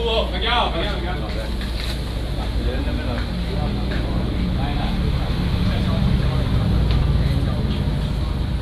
集成飯店, Jincheng Township - At the restaurant
At the restaurant
福建省, Mainland - Taiwan Border, 2 November 2014, 19:03